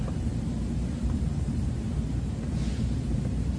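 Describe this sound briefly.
Handheld electric heat gun running steadily, its fan and hot-air blast making a low rumbling rush as it heats a dented plastic car bumper to soften it. A few faint clicks sound through it.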